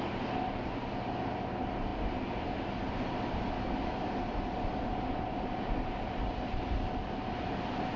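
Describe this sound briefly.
Caterpillar D11R CD Carrydozer's V8 diesel engine working under load as the dozer pushes a full blade of soil, a steady high whine held over the engine's drone.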